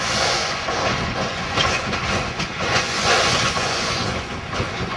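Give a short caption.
Chinese 2-8-2 steam locomotive (SY or JS class) running tender-first past at close range, with steam hissing and wheels clicking over the rails, growing steadily louder as it nears.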